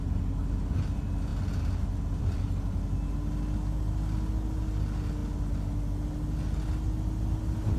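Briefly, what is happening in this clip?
Alexander Dennis Enviro350H bus engine running under load, heard from inside the upper deck.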